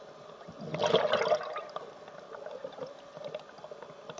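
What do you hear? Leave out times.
Scuba diver breathing through a regulator underwater.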